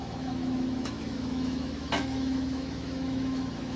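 Steady hum of an air conditioner running, with a tone that comes and goes. A single sharp knock about two seconds in, as a brick is set down by the motorcycle stand.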